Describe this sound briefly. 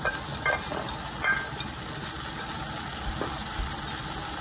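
Sliced celery and cucumber tipped from a plate into a frying pan of sautéing lobster: a low, steady sizzle with a handful of short, sharp knocks and clatters as the vegetables drop in and the plate touches the pan.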